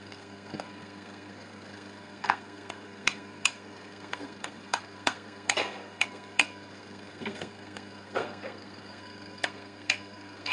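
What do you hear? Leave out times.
Electric grinder milling cooked lotus seeds into paste, its motor running with a steady hum.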